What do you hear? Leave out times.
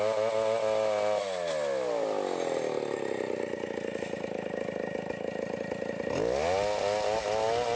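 Stihl 070 chainsaw, a large two-stroke, cutting through ulin ironwood.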